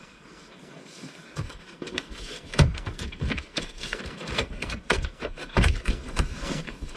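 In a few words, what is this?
drill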